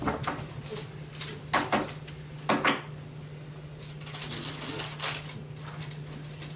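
Playing cards being dealt by hand onto a table: a scattering of short taps and slaps, the sharpest about one and a half and two and a half seconds in, over a steady low hum.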